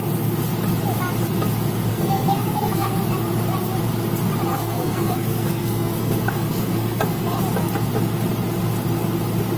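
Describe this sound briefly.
Ginger strips frying in oil in a nonstick wok, stirred and pushed around with a wooden spatula, over a steady low mechanical hum.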